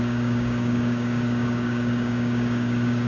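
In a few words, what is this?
machine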